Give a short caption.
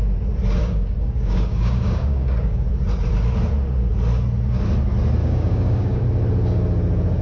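1956 Chevrolet truck's 235 inline-six running, heard from inside the cab.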